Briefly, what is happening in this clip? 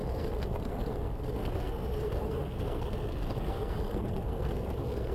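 Steady wind rush on the microphone mixed with the rolling rumble of a mountain bike's studded tyres on the trail, at an even level throughout.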